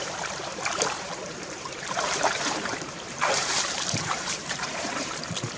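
A shallow stream running over rocks, with several brief splashes of water as someone wades in it.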